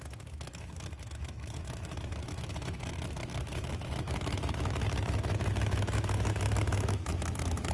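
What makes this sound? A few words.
race car engine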